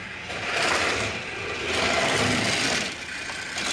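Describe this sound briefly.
Small electric motor of a battery-powered TrackMaster toy railway whining steadily.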